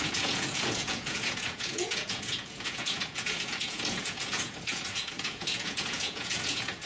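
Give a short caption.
Farmed foxes in wire-mesh cages.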